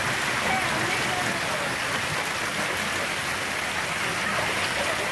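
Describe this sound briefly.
Hail and heavy rain falling steadily on pavement, grass and parked vehicles.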